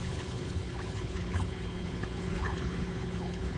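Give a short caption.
Bambu Lab 3D printer running mid-print: a steady mechanical hum from its fans and motors, with a few brief higher whirs as the toolhead moves.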